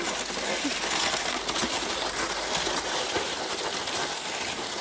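A plastic sled sliding over packed snow as it is pulled along: a steady scraping hiss with light crunching and a few small squeaks from the snow.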